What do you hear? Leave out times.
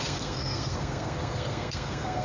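Birds calling.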